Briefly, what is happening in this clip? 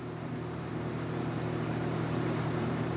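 Welding arc on an aluminium forging.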